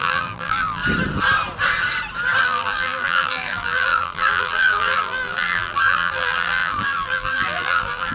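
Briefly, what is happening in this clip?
A flock of birds calling all at once, a dense continuous chatter of many overlapping calls.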